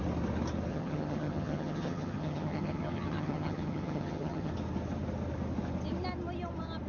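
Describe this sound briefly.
Husqvarna riding lawn mower engine running steadily while cutting long grass.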